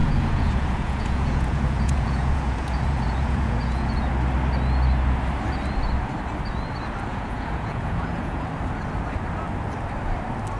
Lake Merritt Amphitheatre, Oakland, CA, USA - Lake Merritt after dusk
heard predominantly is the sound of a rowing crew practicing on the water. The lake, both on the water as well as on the path around it, is a place where many city dwellers exercise at all times of the day. It is also a sanctuary for much wildlife, and provides a safe haven for all in the middle of the busy city.
10 October 2018, 20:00